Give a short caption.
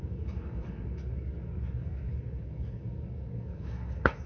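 Handling noise from a postcard book and a plastic-sleeved photocard set being moved about by hand.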